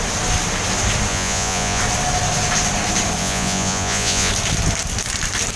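Steady heavy rain with a Sydney Trains S-set double-deck electric train pulling slowly out past the platform, a faint steady hum from its motors under the rain noise and a few light clicks.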